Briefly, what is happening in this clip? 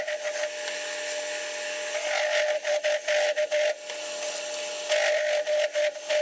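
1970s Coronet wood lathe turning an ash blank, a hand-held turning tool cutting into the spinning wood with a continuous scraping, rasping noise over a steady whine.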